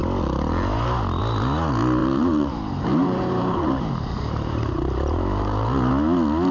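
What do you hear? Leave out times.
Kawasaki KX450 motocross bike's single-cylinder four-stroke engine being ridden hard, revving up and dropping back over and over as it accelerates and shuts off through the track.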